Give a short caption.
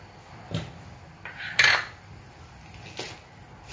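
Sharp clicks and cracks from a hand pepper grinder twisted over the chicken, grinding peppercorns.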